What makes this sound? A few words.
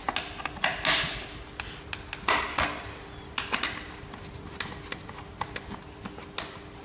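hand tools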